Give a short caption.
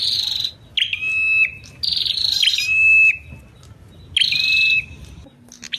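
Ashy tailorbird calling over and over.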